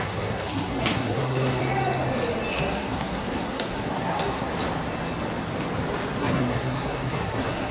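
Horse walking on soft dirt arena footing: muffled hoofbeats over a steady low background hum.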